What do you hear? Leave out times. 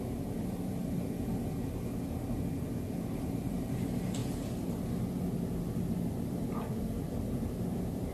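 A few faint clicks.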